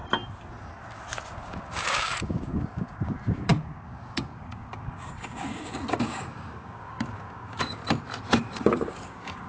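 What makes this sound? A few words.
electric ratchet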